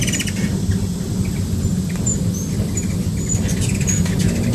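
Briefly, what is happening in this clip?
Hummingbirds chittering at feeders: many short, high, squeaky chips and twitters, scattered irregularly, over a low steady hum.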